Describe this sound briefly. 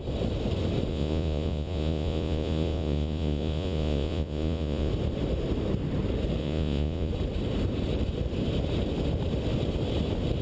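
A car driving at a steady speed: a constant low rumble of engine and road noise, with some wind noise on the microphone.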